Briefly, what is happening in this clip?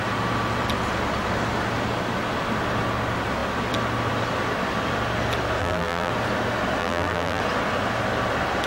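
Steady low drone of a river cargo barge's engine under way, over an even rushing noise.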